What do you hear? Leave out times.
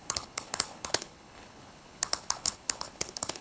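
Typing on a computer keyboard: runs of quick key clicks in bursts, with short pauses between them.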